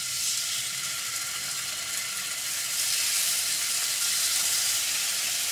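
Marinated spicy pork belly frying in a hot pan, a steady sizzle that grows louder about two and a half seconds in.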